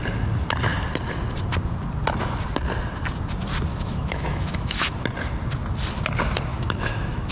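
Pickleball rally: about ten sharp pops of paddles striking a plastic pickleball back and forth, unevenly spaced, over a steady low rumble.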